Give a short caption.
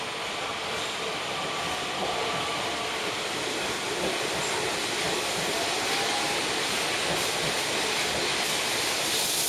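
Nishitetsu 3000 series electric train pulling into a station platform.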